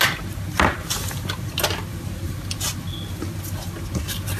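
A sharp plastic click about a second in, then a few lighter clicks and handling noises over a low steady hum, with another click near the end: the battery charger's mains plug being pushed into a wall socket and the power switched on.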